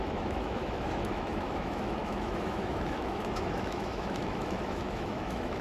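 Steady rain hiss mixed with the low rumble of a train moving away.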